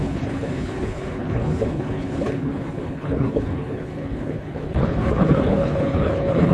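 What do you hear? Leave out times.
Yui Rail monorail train running between stations, heard from inside the car: a steady rumble of the rubber tyres on the concrete track beam, with humming motor tones.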